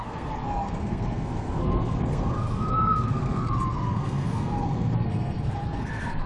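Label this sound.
siren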